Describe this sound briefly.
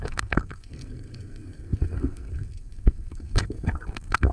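Underwater sound picked up through an action camera's housing.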